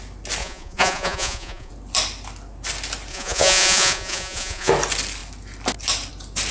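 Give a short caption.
Hands cleaning green onions on a plastic bag: dry outer leaves being torn off, the plastic bag rustling and crinkling, and now and then a snip of kitchen scissors. Short irregular rustles and sharp clicks with quiet gaps between them.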